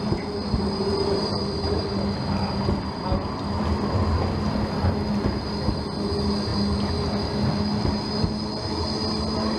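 Low-floor Bombardier Flexity tram passing close by on curved track, its wheels squealing against the rails in a steady high tone over the low hum and rumble of its running gear.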